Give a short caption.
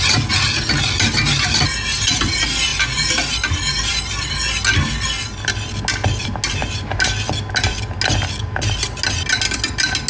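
Wire whisk beating a thin liquid mixture in a stainless steel saucepan, with rapid clinks and scrapes of the wires against the metal sides.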